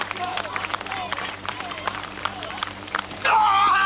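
Javelin run-up with faint scattered background voices and light taps. About three and a half seconds in comes a loud, drawn-out shout held on one pitch as the javelin is thrown.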